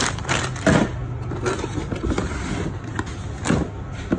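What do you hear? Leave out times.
Cardboard packaging handled and opened by hand: scattered knocks, taps and scrapes of card.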